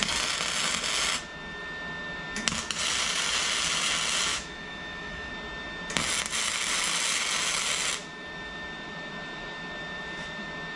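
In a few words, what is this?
welder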